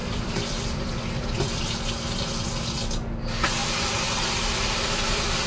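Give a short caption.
Kitchen faucet running as potatoes are rinsed and rubbed by hand under the stream, with small knocks of handling.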